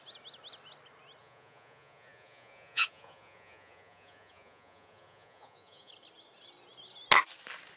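Birds singing faintly over quiet field ambience, broken by two loud sharp reports: a short high click about two and a half seconds in and a shot-like crack with a brief ring-out near the end.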